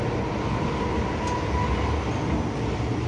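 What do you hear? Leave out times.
MTR M-Train electric multiple unit heard from inside the car as it runs along an underground platform.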